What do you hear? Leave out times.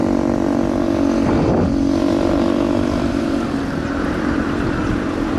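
An engine running with a steady drone.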